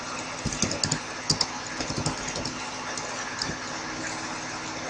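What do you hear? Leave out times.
Computer keyboard being typed on.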